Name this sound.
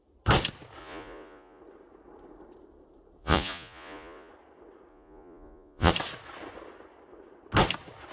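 rifle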